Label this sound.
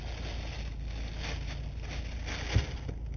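walker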